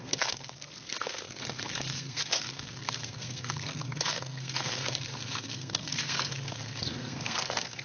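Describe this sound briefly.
Wet, gravel-studded sand-cement being crumbled by hand into a bucket of water: continuous crunching and crackling of grit, with splashing and sloshing as the pieces drop in.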